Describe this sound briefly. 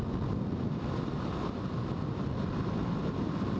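Steady rush of wind over the microphone on a Yamaha Factor 150 motorcycle riding fast, with the bike's single-cylinder engine running underneath.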